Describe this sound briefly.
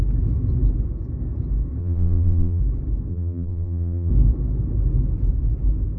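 Car cabin noise while driving in city traffic: a steady low rumble of engine and tyres on the road, rising and falling with the car's speed, with a few light knocks.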